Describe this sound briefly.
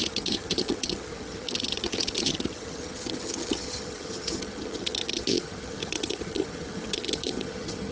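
Long fingernails tapping and scratching on a feather pen's beaded, rhinestone-studded barrel, in several short bursts of quick clicks with pauses between.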